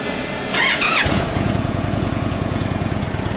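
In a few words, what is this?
motorcycle engine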